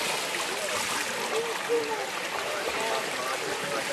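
Pool water splashing and churning as several swimmers surface and swim, a steady rush of water, with faint voices in the background.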